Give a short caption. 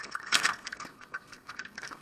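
Wire bird cage clinking and rattling as a caged spotted dove moves about in it: irregular bursts of sharp clicks and metallic clatter, separated by quieter gaps.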